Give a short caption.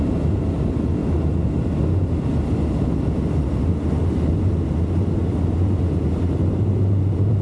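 Triumph Tiger motorcycle under way at a steady pace: engine running under a dense low rumble of wind and road noise, with a steady low hum.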